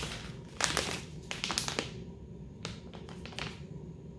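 Clear plastic sleeve around a set of makeup brushes crinkling as it is handled, an irregular run of crackles that dies down near the end.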